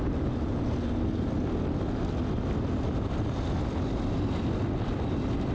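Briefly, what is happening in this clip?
Racing go-kart engine running hard under load, its note rising and falling a little, mixed with heavy wind noise on an onboard microphone.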